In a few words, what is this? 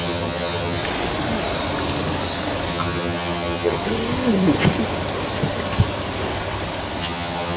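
bird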